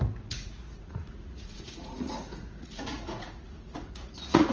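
Scattered short sounds from a Chihuahua and a cat sparring on a tile floor, the loudest about four and a half seconds in, over a low steady hum.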